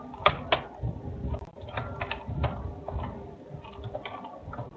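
Computer keyboard and mouse clicks: a few faint, scattered taps as hotkeys are pressed.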